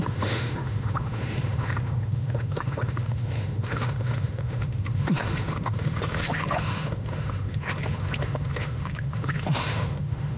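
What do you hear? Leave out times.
Wet mud and muddy water being worked by hand: squelching, sloshing and trickling, with scattered sharp clicks over a steady low hum.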